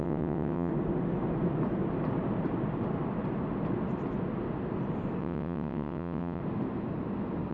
soundscape from the hill Hajek, streets Nad Kotlaskou, 23 December 2009
Prague, Czech Republic